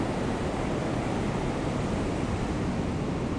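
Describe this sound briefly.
Steady rushing noise of surf breaking on a sandy beach, mixed with falling rain.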